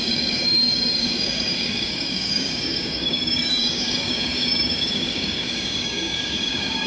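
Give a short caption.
Frecciabianca passenger train rolling slowly into a station, its wheels squealing in several high, wavering tones over a low rumble as it slows for arrival.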